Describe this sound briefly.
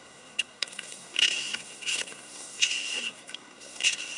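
Gouge cutting into the hollow of a birch kuksa blank: a long run of short, crisp slicing and scraping strokes in quick clusters, with brief pauses between them.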